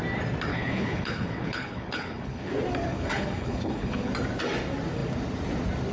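Metal spoons and chopsticks clinking against ceramic bowls and plates while eating, a few sharp clinks scattered irregularly over a steady background hum.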